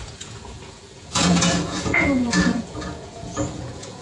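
A metal ladle clinks sharply against a cooking pot. About one and a half seconds in comes a louder stretch of clatter with a squeaky, wavering pitched sound, then a few light clinks.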